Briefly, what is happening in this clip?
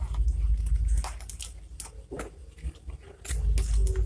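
Scissors snipping through packing tape and brown paper wrapping, with paper and plastic crinkling and tearing as the parcel is pulled open; a few sharp snips stand out among the rustling.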